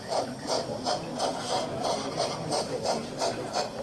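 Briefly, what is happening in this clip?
Steam exhaust chuffing from the onboard sound system of a 1:32 Gauge 1 brass model of a Prussian T 9.3 (class 91.3-18) tank locomotive, played through the small loudspeaker of a production sample as it runs forward.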